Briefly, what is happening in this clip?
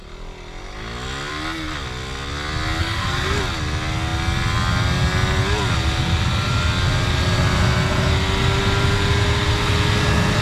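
Suzuki Satria F150's single-cylinder four-stroke engine under full-throttle acceleration. Its pitch climbs and drops back at each upshift.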